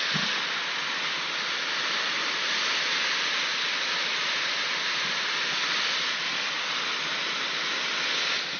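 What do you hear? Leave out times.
Hose shower nozzle spraying water onto black plastic mulch film.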